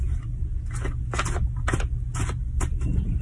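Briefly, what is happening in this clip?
Tarot cards being handled.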